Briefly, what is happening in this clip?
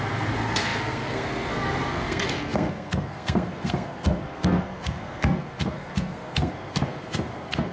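Wooden pestle pounding in a wooden mortar, crushing chilies, garlic, shallots and peppercorns.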